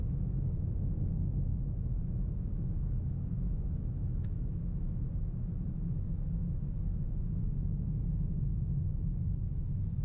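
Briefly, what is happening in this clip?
Steady low road and tyre rumble inside a Honda Clarity's cabin as it drives along in electric (EV) mode, with no engine note.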